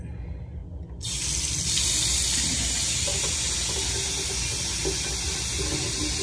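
Bathroom sink tap turned on about a second in, then water running steadily into the basin.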